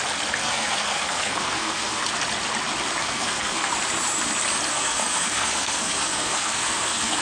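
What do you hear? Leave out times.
Steady running, trickling water of a backyard pond.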